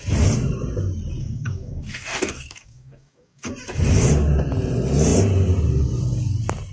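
Off-road 4x4 engine running hard under load on a rough trail, in two loud stretches of about three seconds each, split by a brief near-silent gap about two and a half seconds in.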